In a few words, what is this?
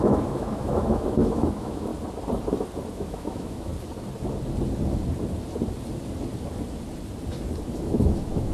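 thunder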